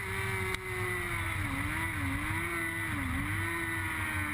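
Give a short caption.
BMW S1000RR inline-four engine at racing speed, heard from onboard with a rushing wind noise.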